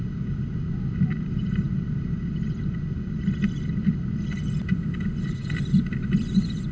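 A steady low rumble with scattered knocks and scrapes, barn owls shifting and flapping on the wooden floor of a nest box.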